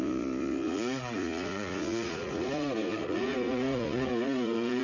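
Two-stroke Yamaha dirt bike engine under load in sand, its pitch rising and falling over and over as the throttle is worked on and off.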